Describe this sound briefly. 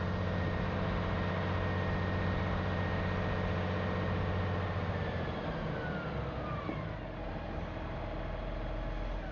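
Valtra tractor driving under steady engine load with a high transmission whine.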